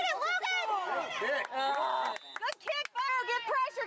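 Spectators shouting and yelling, with several voices overlapping, and a few sharp clicks about two and a half seconds in.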